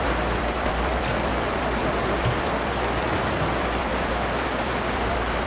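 Heavy rain falling steadily, a dense, even hiss.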